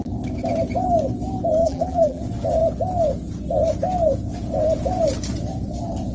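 Several spotted doves cooing together: a quick run of short, arched, overlapping coos.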